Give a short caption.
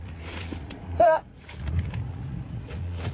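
Car engine idling, heard as a steady low rumble from inside the cabin, with a few small clicks and rustles.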